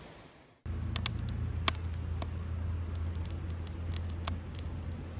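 Wood campfire crackling in a steel fire ring: sharp pops and snaps every second or so, over a steady low hum. Before that, about half a second in, the outdoor background fades almost to silence.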